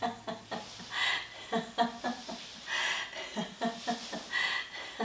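Laughter-yoga free laughter: rapid chains of short 'ha-ha' laughs, one syllable after another with no words.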